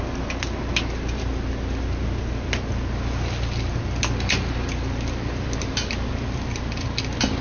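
Wood burning in a small stainless-steel twig stove, crackling faintly: scattered small pops and clicks, the sharpest about four and a half seconds in, over a faint low hum.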